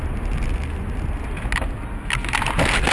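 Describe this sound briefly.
Steady road noise recorded from inside a moving car.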